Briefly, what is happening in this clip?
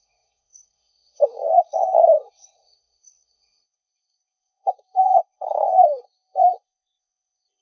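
Spotted dove cooing in short phrases of coos.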